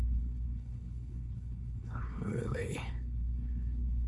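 A man's voice: one short, quiet half-spoken word about two seconds in, over a steady low hum.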